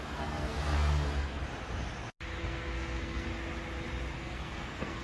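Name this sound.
rumble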